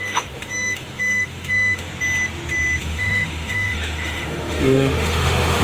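Suzuki Every DA64 van's dashboard warning chime beeping steadily, about two beeps a second, growing fainter in the last seconds, over a low steady hum.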